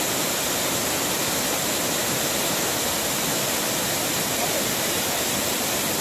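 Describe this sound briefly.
Broad waterfall cascading over many tiers of rock, a steady, unbroken rush of falling water.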